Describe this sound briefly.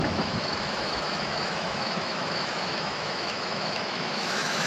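Crickets chirring steadily in a high, even trill over a soft hiss.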